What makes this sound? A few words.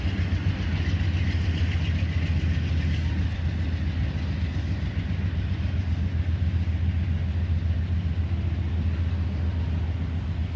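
freight train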